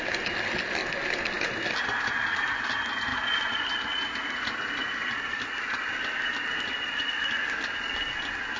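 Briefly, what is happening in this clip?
4mm-scale model train running on the layout's track, with a steady high motor-and-gear whine over wheel rumble and fine clicking from the rails.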